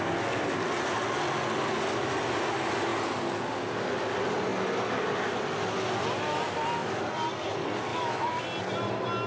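Engines of several sport modified dirt-track race cars running together, a steady loud drone with no break.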